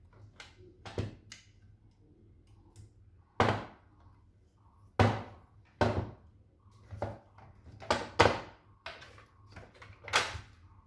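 Irregular knocks and clicks of a desktop hard drive being handled on a tabletop while SATA data and power cable plugs are pushed into it, about a dozen sharp clunks with the loudest near the middle and end.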